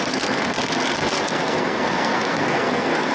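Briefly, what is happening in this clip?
Plastic diaper-pack wrapper crinkling and tearing as it is pulled open by hand, in short crackles over a steady wash of outdoor background noise.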